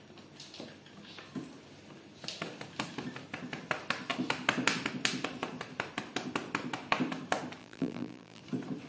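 A hand patting and lightly slapping a cat's back and rump, a quick run of soft slaps at about five a second that starts about a third of the way in.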